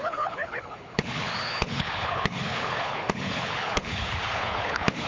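Aerial firework shells bursting overhead: a series of sharp bangs, about one every half-second to second, with two close together near the end, over a steady crackling hiss.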